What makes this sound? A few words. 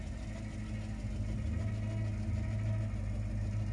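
car engine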